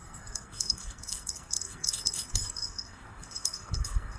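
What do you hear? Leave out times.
A dog running through dry fallen leaves, the leaves crackling and rustling under its paws.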